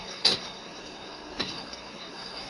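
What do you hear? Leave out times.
Honey bees buzzing steadily around an open hive. A few light knocks and clicks from the wooden hive parts being handled.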